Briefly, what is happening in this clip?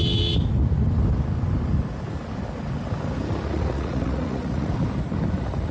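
Wind buffeting the microphone over the running noise of a moving vehicle on the road.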